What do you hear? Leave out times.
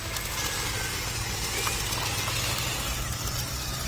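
Radio-controlled model tractor and bulldozer running as they push dirt: a steady mechanical drone with a low hum.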